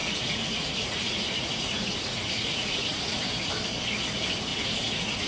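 A steady hiss, with a few faint knife taps on a cutting board.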